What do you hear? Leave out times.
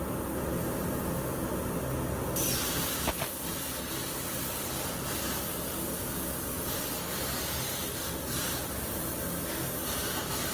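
CNC plasma torch cutting 8 mm mild steel at 130 amps with oxygen and air.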